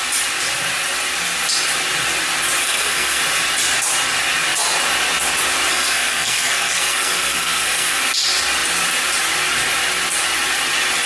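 Shower spray running steadily, with a handful of short sharp splashes.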